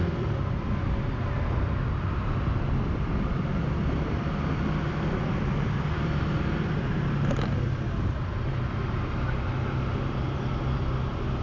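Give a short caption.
Single-cylinder engine of a Honda XR150 motorcycle running while riding through city traffic, its note shifting in steps several times as the rider changes speed. Other scooters' engines pass around it.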